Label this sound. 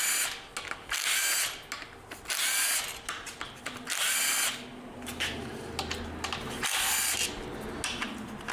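power driver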